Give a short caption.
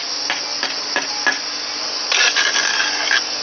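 Irregular rasping and scraping strokes of hand-tool work, with sharp clicks in between, over a steady high shrill of insects.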